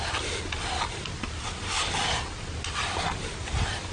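A slicker brush's wire bristles stroking through a cat's fur, a soft rasping swish repeated about once a second, with a few light ticks between strokes.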